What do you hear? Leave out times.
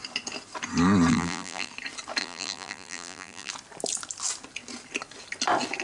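A person biting and chewing a piece of soft pan pizza crust dipped in barbecue sauce, close to the microphone: wet mouth clicks and crackles with a few sharper bites.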